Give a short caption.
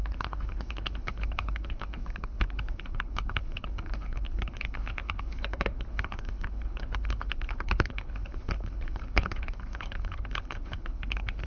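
Fast, continuous typing on a JD Jingzao Q1 mechanical keyboard fitted with Hourun Zhou switches, a dense stream of key clicks at an even level.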